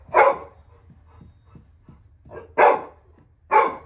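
Labrador retriever barking at a stranger in the house, the warning bark of a dog guarding its home. It gives three loud single barks spread over the few seconds, with a softer one just before the second.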